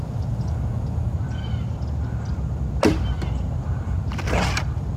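A Toelke Chinook recurve bow being shot: the string releases the arrow with a single sharp snap about three seconds in. A softer, longer noise follows about a second and a half later.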